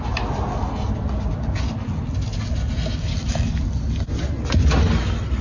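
Small handling sounds of gloved hands picking an old O-ring off an oil filter canister with a pick and handling a plastic parts bag, over a low steady hum. A louder single bump comes about four and a half seconds in.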